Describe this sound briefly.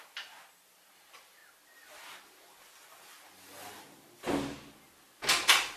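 Interior door being handled.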